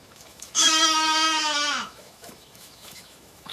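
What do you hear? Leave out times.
Young Zwartbles lambs bleating at bottle-feeding time.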